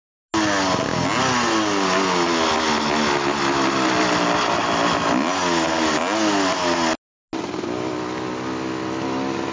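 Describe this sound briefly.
Four-wheeler (ATV) engine running hard, its pitch climbing and dropping repeatedly as the throttle is worked.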